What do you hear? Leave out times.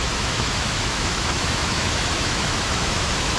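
Waterfall: a steady, unbroken rush of falling water, with a few faint ticks.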